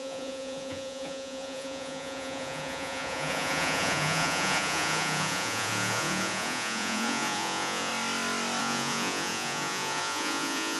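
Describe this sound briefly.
Sonny's 650-cubic-inch billet Hemi V8 truck-pulling engine at wide-open throttle on an engine dyno, heard from the control room.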